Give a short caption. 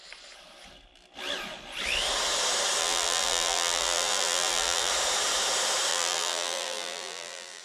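Corded electric drill boring out the stripped M10x1.25 drain plug threads in a 2017 Yamaha YZ450F engine case, the first step of a Time-Sert thread repair.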